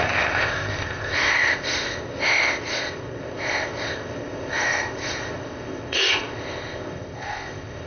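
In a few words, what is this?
breathing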